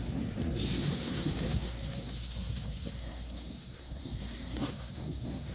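Chicken and broth sizzling in a wide black metal pan as tomato slices are laid in, over a low rumble. The hiss swells about half a second in, then settles.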